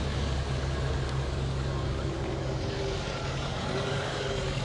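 A car engine idling steadily: an even low rumble with no revving.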